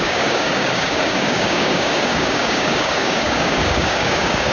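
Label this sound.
creek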